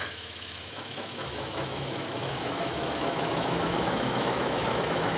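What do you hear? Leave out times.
Spin-dryer tub of a Von twin-tub washing machine spinning up.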